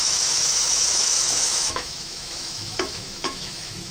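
Mutton liver sizzling in a frying pan. About two seconds in the sizzle drops sharply, and a wooden spatula stirs the liver, knocking against the pan three times.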